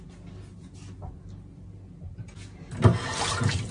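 A low steady background hum. About three seconds in comes a short burst of rustling, scraping noise that lasts about a second.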